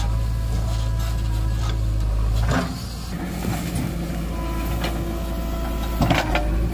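Backhoe loader's diesel engine running under load as its steel bucket digs and drops soil, with several sharp knocks and clatters of the bucket and earth. The engine note drops and changes about two and a half seconds in.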